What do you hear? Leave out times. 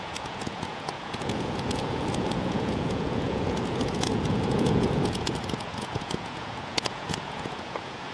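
Wood campfire crackling and popping under a steel grill grate: a steady hiss with many sharp little pops.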